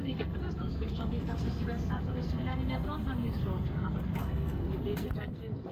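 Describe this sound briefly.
Steady low drone of jet engines and airflow heard inside the cabin of an Airbus A319 airliner in descent.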